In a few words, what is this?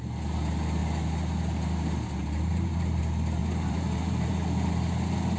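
truck engine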